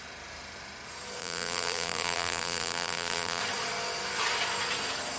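Motor-driven abrasive wheel of a homemade pipe rust-removal machine scrubbing a square steel pipe fed under it on rollers: a steady rubbing hiss with a faint motor hum, starting about a second in.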